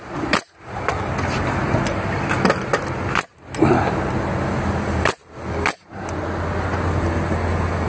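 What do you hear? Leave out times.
Steady hum of an engine or machinery running, with a few sharp snaps, and the sound cutting out abruptly several times.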